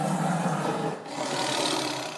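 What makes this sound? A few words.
tiger roar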